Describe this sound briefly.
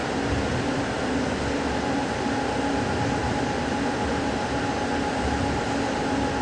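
Steady rumble of a moving passenger train heard from inside the coach, with a constant hum over it, while a freight train of hopper and gondola wagons passes close alongside on the next track.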